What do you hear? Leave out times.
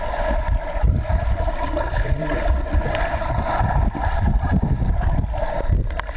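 Underwater sound of a swimming pool picked up by a submerged camera: a steady muffled rush and low rumble of the water, with the churning of a swimmer's arm strokes and kicks passing close by.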